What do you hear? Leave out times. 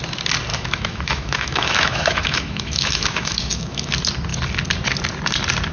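Small plastic letter tiles clicking and clattering against each other and a tiled floor as they are turned over and spread out by hand, in irregular short clicks.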